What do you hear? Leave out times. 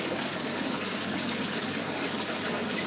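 Steady running water from the aquarium's water circulation, with a low steady hum and a faint high steady tone.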